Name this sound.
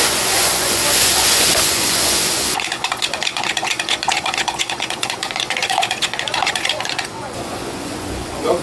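stirring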